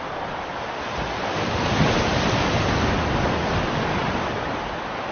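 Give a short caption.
Sea water washing against the concrete tetrapods of a harbour breakwater: a steady wash.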